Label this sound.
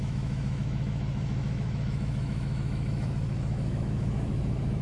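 car engine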